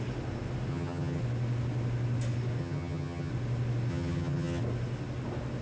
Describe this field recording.
This was recorded inside the basement laundry room. There is also a lot of noise from the HVAC system.